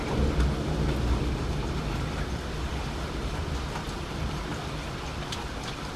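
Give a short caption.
Steady rain falling in a thunderstorm.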